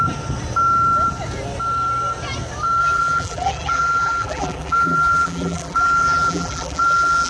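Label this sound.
boom lift alarm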